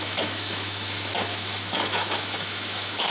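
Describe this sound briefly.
Plastic knocks and clicks as the milk jar and its spout are handled and pushed into place in a Whirlpool ACE 102 IX built-in coffee machine: a string of short, sharp knocks.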